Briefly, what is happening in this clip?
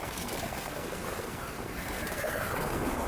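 Dense, noisy electroacoustic sound-art texture.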